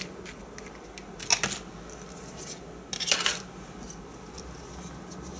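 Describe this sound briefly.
Hands opening a mobile phone and taking out its SIM card.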